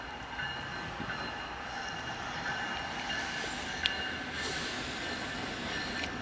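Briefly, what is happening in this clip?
Diesel-hauled freight train with several locomotives approaching, growing steadily louder, with a thin, steady high whine throughout.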